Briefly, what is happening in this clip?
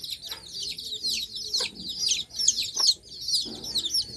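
Many small birds chirping continuously, a dense chorus of short, high, downward-sliding peeps with no pause.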